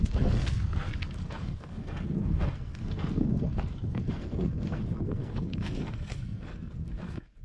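Footsteps crunching irregularly on gravelly rock, over a steady low rumble of wind on the microphone.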